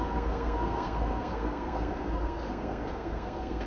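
Two-car diesel multiple-unit train crossing the steel Müngsten railway bridge overhead: a steady, noisy rumble with humming tones ringing through it.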